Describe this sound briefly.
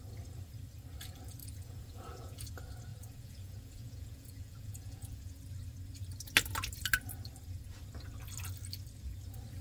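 Water draining down a just-snaked kitchen sink drain, with faint dripping and trickling.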